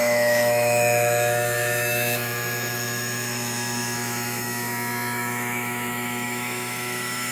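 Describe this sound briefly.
Sparx electric skate sharpener running with a hockey skate clamped in it: a noisy, steady buzzing hum of its motor and grinding wheel.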